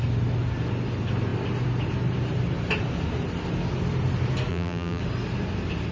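Metal spatula clinking and scraping against a steel wok as fried rice is stir-fried, a few sharp clinks, the clearest about two and a half and four and a half seconds in, over a steady low rumble.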